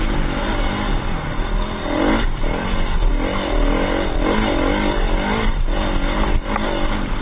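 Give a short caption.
Dirt bike engine running under way, its pitch rising and falling over and over as the throttle opens and closes, with a couple of brief dips.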